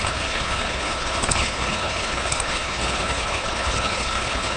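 Computer mouse clicking four times, each click a quick double tick, over a steady hiss and low hum.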